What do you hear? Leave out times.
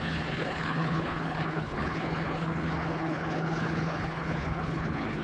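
A motor running steadily, a constant low hum under an even rushing noise.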